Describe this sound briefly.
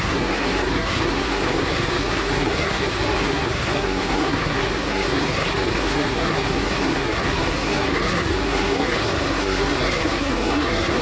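Mitsubishi auxiliary diesel engine of a ship's generator set, running steadily at a constant speed.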